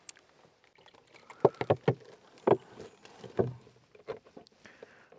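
Water swished and sloshed inside a camp kettle cup to rinse it out, with a few sharp knocks of the cup scattered through, the busiest stretch around the middle.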